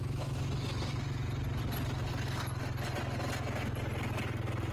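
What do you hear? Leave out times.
CFMOTO CForce 450L ATV's single-cylinder engine running steadily at low revs while plowing snow with its front blade.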